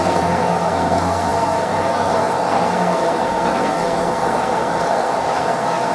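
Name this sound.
machine hum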